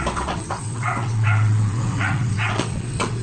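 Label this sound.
dog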